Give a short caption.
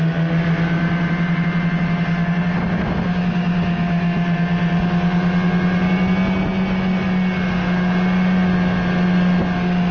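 Snowmobile engine running steadily at cruising speed.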